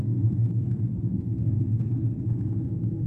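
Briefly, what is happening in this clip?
Steady rumbling cabin noise of a Boeing 777 in flight: engine and airflow noise heard from inside the cabin.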